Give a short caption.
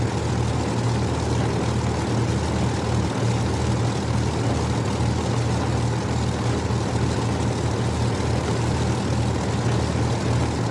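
The de Havilland Mosquito's two Rolls-Royce Merlin V-12 engines idle steadily with a deep, even drone.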